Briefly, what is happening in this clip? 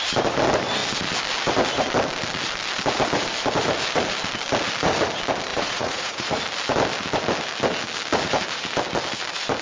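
Class 2 consumer fireworks going off in quick succession.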